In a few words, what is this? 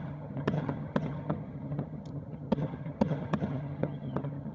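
fireworks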